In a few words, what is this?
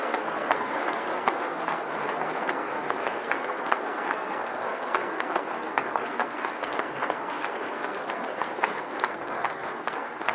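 crowd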